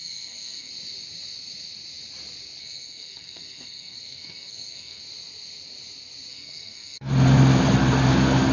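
Insects chirping in a steady, high-pitched trill. About six and a half seconds in, this cuts suddenly to a much louder outboard motor running steadily at speed, with a low engine tone and water and wind rushing past the boat.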